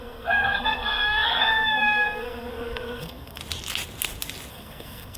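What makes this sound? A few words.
rooster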